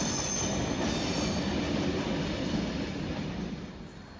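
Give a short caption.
A freight train's aggregate box wagons rolling past at close range with steady wheel and rail noise.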